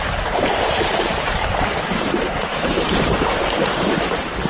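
Splashing, rushing shallow river water as hooked sockeye salmon thrash at the surface while being landed and netted, over wind on the microphone.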